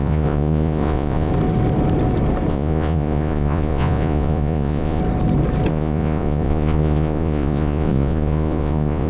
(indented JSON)
{
  "title": "berlin, plänterwald: spreeufer, steg - the city, the country & me: icebreaker, coal barges",
  "date": "2012-02-12 16:09:00",
  "description": "icebreaker opens a channel through the ice, coal barges on their way to the nearby power plant, cracking ice-sheets\nthe city, the country & me: february 12, 2012",
  "latitude": "52.47",
  "longitude": "13.49",
  "altitude": "31",
  "timezone": "Europe/Berlin"
}